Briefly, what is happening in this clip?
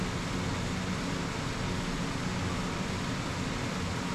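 Steady fan hiss with a low, even hum underneath, unchanging, with no distinct events.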